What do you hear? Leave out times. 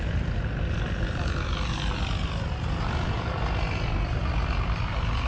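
Fordson Power Major's 3.6-litre four-cylinder diesel engine running steadily.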